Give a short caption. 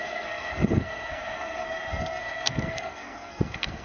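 EMU electric local train running away down the track.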